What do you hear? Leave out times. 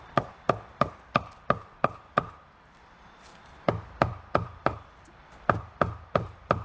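Hammer rapping on a wooden board that holds two plastic jack-o'-lantern molds full of wet concrete.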